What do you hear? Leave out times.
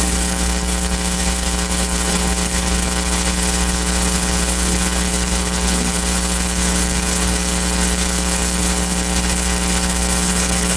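Steady electrical mains hum with many evenly spaced overtones and a faint hiss, with a few faint brief small sounds.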